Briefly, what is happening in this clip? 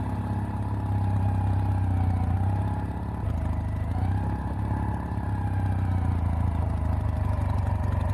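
Kawasaki W800 Cafe's air-cooled parallel-twin engine running.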